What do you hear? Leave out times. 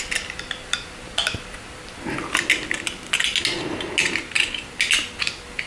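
Irregular scraping and clicking as a small blade works at the insulation of a thick red battery cable and a tinned cable lug is handled, with light metallic clinks between the scrapes.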